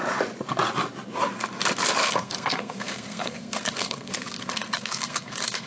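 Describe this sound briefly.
Plastic wrapping crinkling and tearing as a trading-card box is unwrapped and the card pack's wrapper is ripped open, with irregular crackles.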